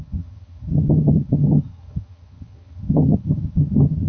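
Wind buffeting the microphone: loud, low rumbling gusts in irregular surges, easing off in the middle before picking up again near the end.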